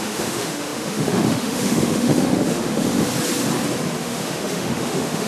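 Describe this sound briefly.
Outboard motor of a 5.3 m aluminium Quintrex half-cabin boat running steadily, with the hull repeatedly slamming and splashing into choppy swell and wind buffeting the microphone.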